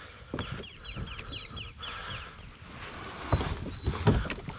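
A bird calls a fast run of short descending chirps, then two dull knocks sound on a plastic kayak hull as a person climbs aboard and shoves off from the shore. The knocks are the loudest part.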